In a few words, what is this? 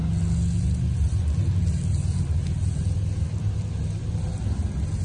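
hose spray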